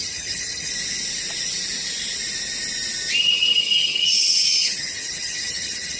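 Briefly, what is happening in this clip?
Forest insect chorus.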